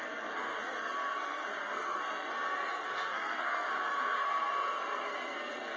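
G scale model train running on the track: the locomotive's electric motor and gears whine steadily over the rolling of the wheels. It grows a little louder about four seconds in as the locomotive passes close by.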